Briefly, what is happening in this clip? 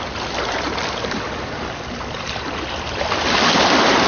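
Water lapping and rippling.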